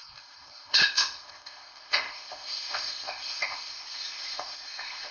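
Chopped tomatoes and onions frying in oil in a pan. A metal spoon clinks on the pan twice, knocks once more, and then a steady sizzle runs on as the mixture is stirred.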